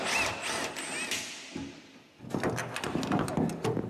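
Wire and a fish tape scraping and rustling as they are fed through a hole in a trailer's front bulkhead, with a few short squeaks in the first second. About halfway through comes a quick run of clicks and rattles.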